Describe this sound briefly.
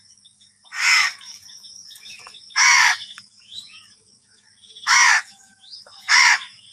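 House crows cawing over and over.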